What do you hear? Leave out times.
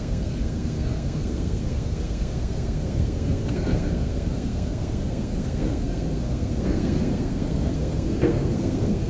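Steady low rumble of wind buffeting the microphone.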